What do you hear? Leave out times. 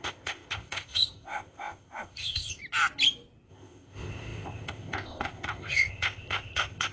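Javan myna calling: fast runs of harsh, clicking chatter mixed with squawks and short whistled notes.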